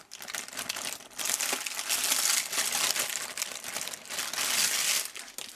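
Aluminium baking foil crinkling and crackling as it is bent and tipped to pour the leftover sauce over a roast chicken piece; loudest in the middle, easing off near the end.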